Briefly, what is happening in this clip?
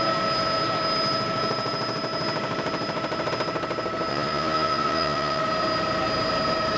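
Helicopter in flight heard from inside the cabin: a steady, loud drone with a constant high whine over it.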